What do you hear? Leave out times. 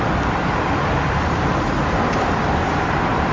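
Steady road-traffic rumble.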